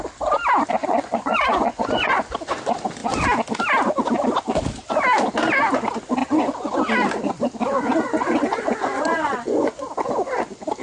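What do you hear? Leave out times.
Flock of chickens clucking and calling in short overlapping calls.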